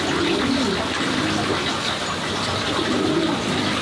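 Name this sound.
water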